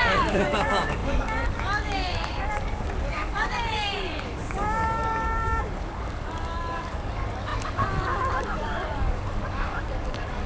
20211010 RiuBesòsGespaPontStaColoma Traffic Humans Voices Noisy Complex
Urban Ambience Recording at Besòs River by Santa Coloma bridge, grass field with teenagers playing, Barcelona, October 2021. Using a Zoom H-1 Recorder.
Complex, Humans, Noisy, Traffic, Voices